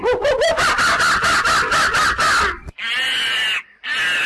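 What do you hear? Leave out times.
A monkey calling loudly.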